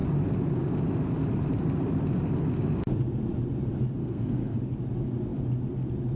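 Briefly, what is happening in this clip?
Steady, loud, low rushing drone inside a jet airliner's cabin in cruise flight: engine and airflow noise heard from a window seat.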